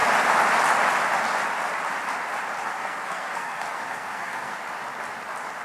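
Audience applauding, loudest at the start and slowly dying down.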